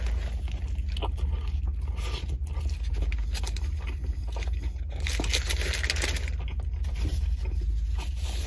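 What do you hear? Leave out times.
Close-up chewing of a bite of an Arby's Greek gyro (pita, meat and tzatziki), with many small wet clicks and crunches over a low steady hum.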